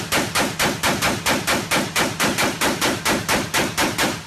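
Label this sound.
rifle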